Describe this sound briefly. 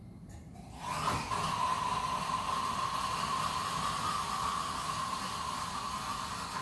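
A jelly baby burning violently in a boiling tube of molten oxidiser: a sudden loud hiss with a steady high-pitched scream on top.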